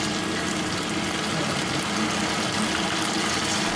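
Steady watery rushing noise.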